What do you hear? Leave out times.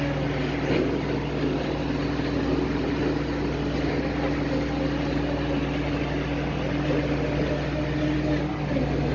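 Heavy machine's engine and hydraulics running at a steady, unchanging pitch while driving a hydraulic auger boring into rocky ground, with a few faint knocks.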